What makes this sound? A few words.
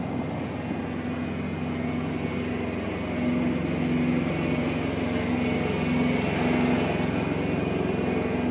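truck engine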